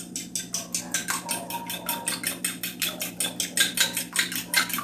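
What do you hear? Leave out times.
Four eggs being beaten by hand with a fork in a small ceramic bowl.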